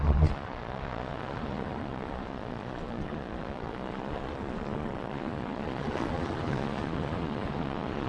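Whitewater rushing steadily through a river rapid, a continuous dense hiss of moving water. A brief low thumping and rumbling in the first half-second, as something knocks against the camera.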